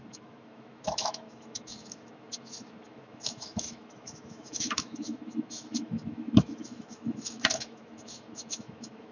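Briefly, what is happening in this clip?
Folded paper units of a 3D origami model being handled and pushed into place: irregular crisp clicks, taps and paper scratches, with a few louder taps among them.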